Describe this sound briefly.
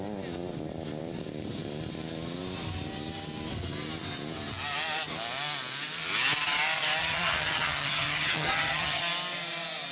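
Several dirt-bike engines revving on a sand track, their pitch rising and falling over and over as the riders open and close the throttle.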